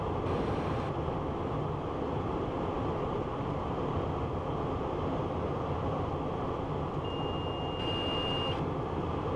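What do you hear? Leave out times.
Steady cockpit noise of a Cessna Citation Encore jet on final approach with its landing gear down: airflow and the hum of its Pratt & Whitney PW535 turbofans.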